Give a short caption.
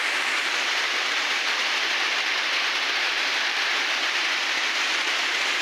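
Heavy rain falling steadily, a dense even hiss.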